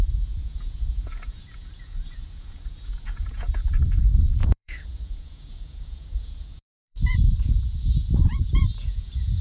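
Outdoor yard ambience: high, short chirps repeating throughout over a low rumble on the microphone, broken twice by brief dropouts. A few short pitched animal calls come about three quarters of the way through.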